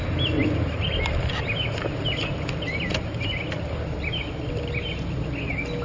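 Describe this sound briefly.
A dense chorus of short, high chirping calls repeating without pause, over a low steady rumble. A few sharp clicks stand out.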